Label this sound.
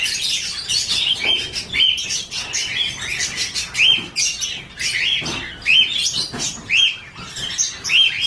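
bird flock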